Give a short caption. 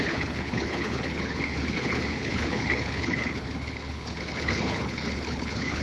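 Excavator-mounted rotary drum cutter grinding into a concrete and rock wall: a continuous rough grinding rattle over the steady drone of the Liebherr excavator's engine.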